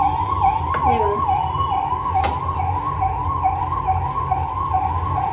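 A siren-like warbling tone rises and falls back over and over, about three times a second, over a steady low hum. A metal ladle clinks against the pan twice.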